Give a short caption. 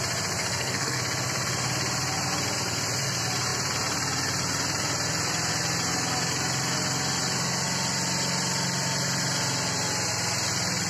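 Auto-rickshaw engine running steadily, heard from inside the auto-rickshaw as it drives through flood water.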